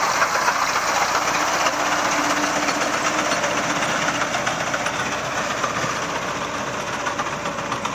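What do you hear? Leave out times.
Diesel tractor with a front-mounted wheat reaper running as it cuts.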